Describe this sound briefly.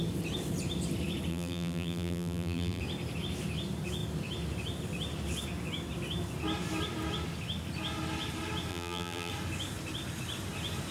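Outdoor field ambience.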